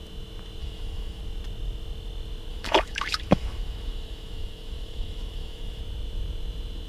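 Wind rumbling on the microphone on open ice, with a faint steady high whine that cuts off near the end and a couple of brief squeaky clicks about two and a half seconds in.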